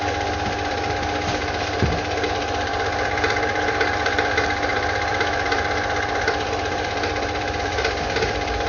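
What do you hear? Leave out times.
Super 8 film projector running: a steady mechanical whirr with a constant hum and a few faint ticks.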